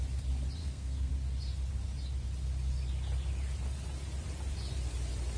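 Outdoor background noise: a steady low rumble and hiss, with a few faint, short bird chirps scattered through it.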